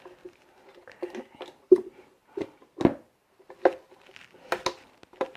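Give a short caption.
A blended mixture of dates, non-dairy milk and vanilla being emptied from a blender jar into a bowl of dry ingredients: irregular soft squishes and scrapes with sharp knocks.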